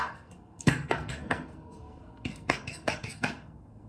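Pump-top bottle of hair styling foam being shaken by hand: quick clicking knocks in two runs of about five a second, one in the first second and a half and another near the end.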